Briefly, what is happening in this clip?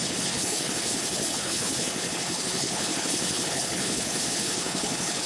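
Small vertical band sawmill running steadily, its blade ripping lengthwise through a mahogany log.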